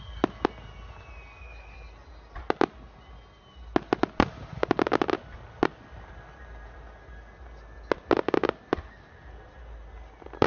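Aerial fireworks shells bursting: irregular sharp bangs, with a rapid crackling run of reports about four to five seconds in and another cluster about eight seconds in.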